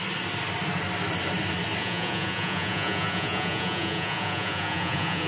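Bissell Featherweight corded stick vacuum running steadily, its motor whine and suction noise holding level as the floor head works over a doormat.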